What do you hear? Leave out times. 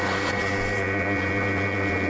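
Milling machine spindle running steadily with a 15/32 in machine reamer turning as it reams the big-end hole of an aluminium conrod.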